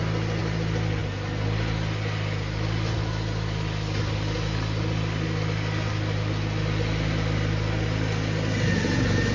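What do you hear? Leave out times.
A John Deere 318 garden tractor's engine runs steadily while its front-mounted snowblower works through heavy wet snow.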